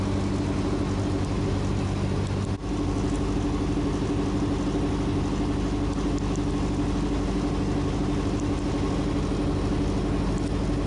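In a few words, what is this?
boat engine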